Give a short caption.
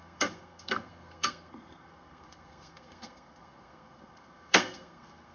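Scattered knocks, clicks and clatter of a microwave oven's sheet-metal casing and parts being handled and pulled apart by hand.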